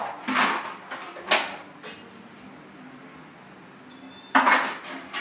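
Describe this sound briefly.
Two cats play-fighting on a tiled floor.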